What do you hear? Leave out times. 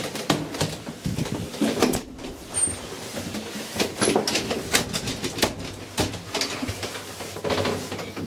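1921 Titan traction elevator car travelling up its shaft: a steady low hum under constant clicking and rattling, with several louder knocks along the way.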